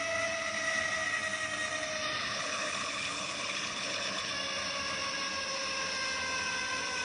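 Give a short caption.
Zip-line trolley running along a steel cable with a load: a steady hiss with a whine that slowly falls in pitch.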